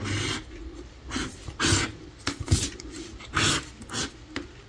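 A pet dog tag scraping the latex coating off a scratch-off lottery ticket: faint, short, irregular scraping strokes.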